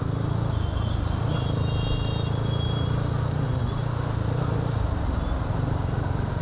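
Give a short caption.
Motorcycle running along the road.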